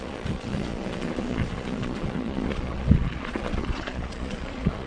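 Mountain bike riding over a bumpy dirt forest trail: the bike rattles and knocks over the ruts, with a harder jolt about three seconds in, and wind buffets the microphone.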